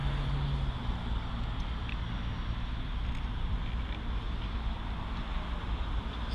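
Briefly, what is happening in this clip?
A road vehicle accelerating over a steady low rumble.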